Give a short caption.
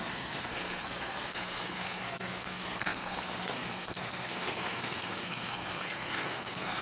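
Cardstock paper being folded and pressed by hand: faint scattered crinkles and small ticks.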